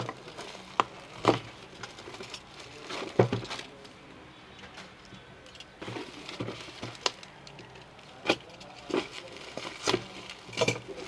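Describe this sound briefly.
Plastic packaging crinkling and rustling as hands unwrap a parcel, with irregular sharp crackles.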